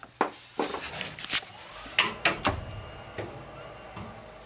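A series of irregular knocks and clicks, about ten in all, the loudest about half a second in, over a low steady hum.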